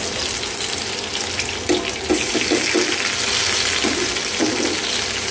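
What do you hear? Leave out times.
Batter-coated onion rings frying in hot oil in a pan.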